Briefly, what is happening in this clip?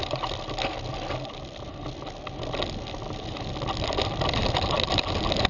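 Mountain bike riding fast down a dirt trail, heard from a camera on the handlebars: knobby tyre noise on dirt, the bike rattling over bumps, and wind rumbling on the microphone.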